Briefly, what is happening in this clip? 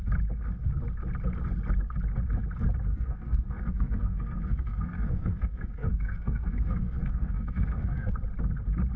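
Steady wind rumble on the camera's microphone over water rushing and splashing along a sit-on-top kayak's hull as it is paddled.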